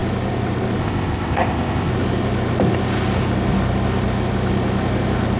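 Steady low hum with a hiss over it, and two short, sharp clicks from a computer mouse or keyboard, about one and a half and two and a half seconds in.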